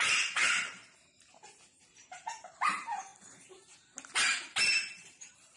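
Shih Tzu puppy giving short, sharp barks in pairs: two loud ones just after the start and two more about four and a half seconds in, with softer short sounds in between.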